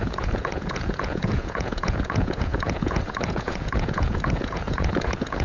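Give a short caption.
Ridden horse's hooves clip-clopping in a steady, even rhythm along the road shoulder, heard from the saddle.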